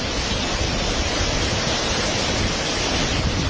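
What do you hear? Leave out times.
Muddy floodwater pouring over a stepped concrete weir: a loud, steady rush.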